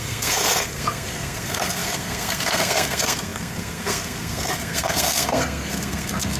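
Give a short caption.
Chickens clucking now and then, over a steady low hum.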